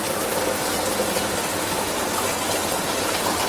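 Hot water poured in a steady stream into a pot of oil-fried rice, splashing as it lands: the cooking water, about double the rice by measure, going in for the pulao.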